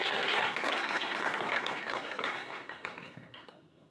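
Audience applause, many hands clapping at once, dying away about three and a half seconds in.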